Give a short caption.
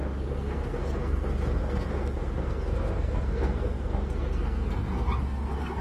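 Crawler bulldozers working: diesel engines running steadily under load, with the clank and rattle of steel tracks and scattered sharp knocks.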